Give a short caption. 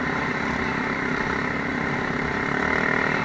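Off-road vehicle engines running steadily while riding a rough dirt track, with a sport quad bike (ATV) just ahead; the engine note holds an even pitch with small rises and falls.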